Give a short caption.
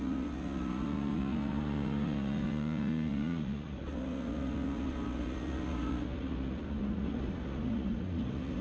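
BMW E30 race car's 2.5-litre engine heard from inside the stripped cabin while lapping a circuit, its note climbing under acceleration and dropping sharply again and again as the driver shifts gear and lifts for corners.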